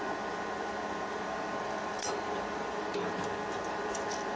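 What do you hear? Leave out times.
Steady whir of an air blower forcing air through a flexible duct into a small aluminium-melting furnace, with a constant hum.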